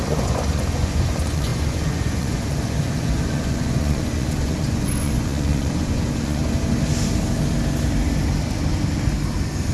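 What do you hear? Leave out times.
Steady low rumble of road traffic.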